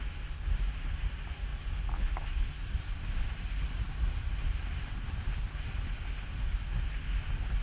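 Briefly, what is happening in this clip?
Motorboat under way at speed: its wake rushing and spraying steadily behind the boat, with heavy wind buffeting on the microphone.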